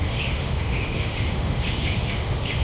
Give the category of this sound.
Sound effects > Natural elements and explosions